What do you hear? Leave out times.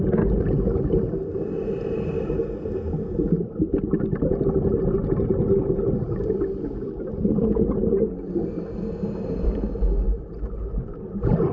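Scuba diver's regulator breathing underwater.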